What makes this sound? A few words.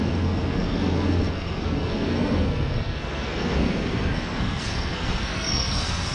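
traffic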